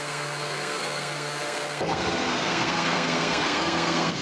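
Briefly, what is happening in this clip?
Motorboat engine running at speed, a steady drone, with water rushing and splashing around the hull.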